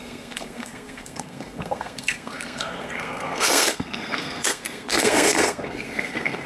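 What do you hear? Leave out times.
Close-miked eating of jajangmyeon: wet chewing and mouth clicks.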